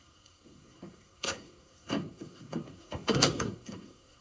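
Metal knocks and clicks as a lift-kit spacer and bolt are worked by hand into the front suspension mount of a Polaris Ranger 400: about five irregular knocks, the loudest a quick cluster about three and a half seconds in.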